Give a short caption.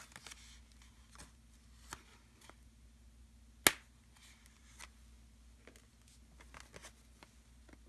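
Scissors snipping and clicking shut while hands handle a cardboard box and its plastic packaging, with scattered sharp clicks and stretches of rustling and tearing, over a steady low hum.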